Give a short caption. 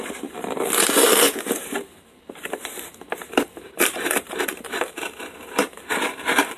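Cardboard shipping box being opened by hand: a pen scraping and poking through the packing tape, tape tearing, and cardboard flaps rustling and scraping, in an irregular run of scrapes and clicks.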